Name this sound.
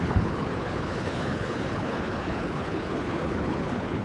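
waves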